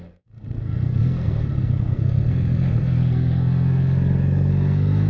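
Motorcycle engine running steadily at road speed, with wind noise, its pitch creeping up slightly over the last few seconds. The sound cuts out briefly about half a second in, then returns at the same level.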